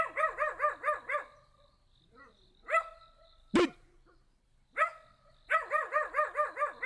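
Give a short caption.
A small dog barking repeatedly, high-pitched. Quick runs of several barks alternate with single barks throughout.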